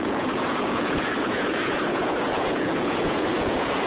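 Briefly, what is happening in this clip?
Mazda RX-8 driven hard in a drift, heard from inside the car: loud engine and tyre noise.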